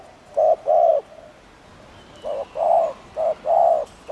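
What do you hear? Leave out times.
Spotted dove giving its repeated 'gù' bowing display coo: a long string of short, low hooting notes in quick succession.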